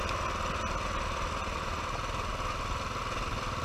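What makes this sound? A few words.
motorcycle engine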